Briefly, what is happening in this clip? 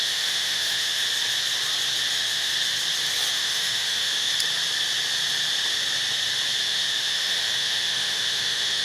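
Steady chorus of insects, a continuous high-pitched drone in two pitches that does not change.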